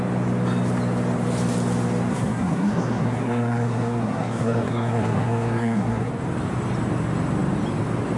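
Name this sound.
motor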